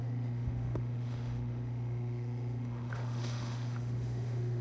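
A steady low hum, over which the perforated aluminium basket of crawfish is lifted out of the boil pot, with a short rush of draining water about three seconds in.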